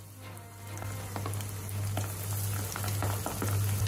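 Breadcrumb-coated prawns sizzling as they are dropped into hot oil in a kadhai, the oil crackling and popping, growing louder from about a second in as more prawns go in. A steady low hum runs underneath.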